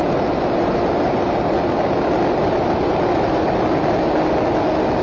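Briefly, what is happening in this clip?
Steady motor-and-propeller drone of a small camera aircraft heard from its onboard camera, mixed with wind rush; the hum's pitch eases slightly lower through the flight.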